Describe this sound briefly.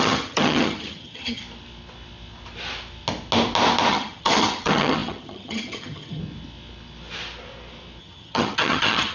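Small hammer tapping nails through the wedge strip into the top bar of a wooden beehive frame, securing a sheet of wired beeswax foundation. The strikes come in three quick groups of several taps each.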